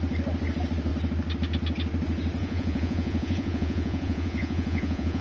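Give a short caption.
A nearby engine idling steadily with an even low pulse.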